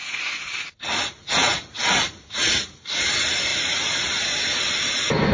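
A Snap-on air impact wrench running on water from a garden hose instead of compressed air, triggered in four short bursts with water spraying from its exhaust. A steady spraying hiss follows and turns deeper near the end.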